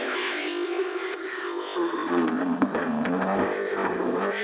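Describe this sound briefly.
Kawasaki ZX10-R 1000cc inline-four superbike engine in a Fiat Cinquecento Proto P2 race car, revving hard on track. Its pitch climbs and falls again and again as it accelerates and lifts off.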